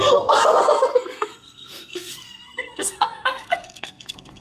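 Laughter: a loud burst in the first second and a half, then quieter scattered giggles.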